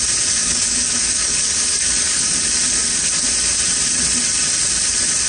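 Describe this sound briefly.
Water running steadily from a gooseneck faucet in a thin stream, splashing into a stainless steel sink by the drain: an even, unbroken hiss.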